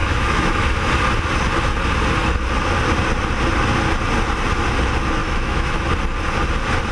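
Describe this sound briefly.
BMW R1200R motorcycle's boxer twin engine running steadily at cruising speed, heard from a camera mounted on the moving bike, with no gear changes or sudden revs.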